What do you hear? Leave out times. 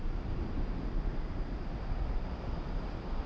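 Wind buffeting the microphone: a gusting low rumble over a steady outdoor rush of air.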